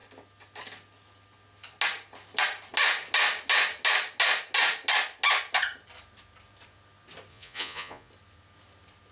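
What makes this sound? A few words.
knocking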